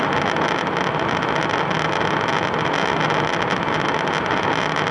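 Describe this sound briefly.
Steady in-flight drone of a KC-135 Stratotanker: engine and airflow noise heard inside the boom operator's compartment, an even rush with a few constant tones running through it.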